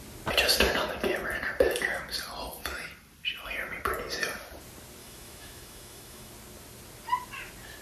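A man whispering for about four seconds, then a cat's single short meow near the end.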